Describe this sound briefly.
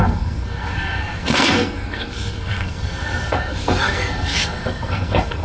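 Pneumatic impact wrench loosening the driveshaft carrier bearing strap bolts.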